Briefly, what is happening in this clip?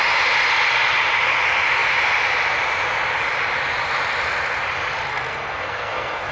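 Eurofighter Typhoon's twin Eurojet EJ200 turbofans running at taxi power: a loud, steady jet whine over a rushing hiss.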